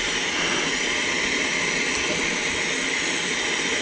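LEXIVON LX-770 butane soldering iron burning with a steady hiss, its flame turned up to high while it heats a heavy 8-gauge battery cable.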